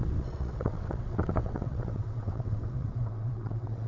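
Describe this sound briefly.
VW Golf R's turbocharged four-cylinder engine and resonator-delete exhaust heard from inside the cabin under acceleration.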